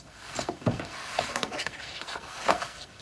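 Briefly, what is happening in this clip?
Thick sketchbook pages being turned and handled: irregular soft rustles, flaps and light taps of heavy paper, many times over.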